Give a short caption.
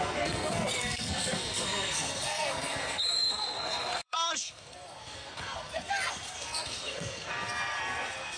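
Indoor basketball game: sneakers squeaking on a hardwood court and a ball bouncing, under a crowd of spectators' voices echoing in the gym.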